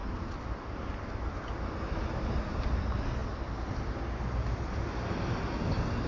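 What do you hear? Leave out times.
City street ambience: a steady low rumble of traffic.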